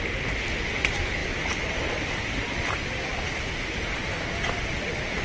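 Steady rush of flowing water from a stream, with a few faint clicks scattered through.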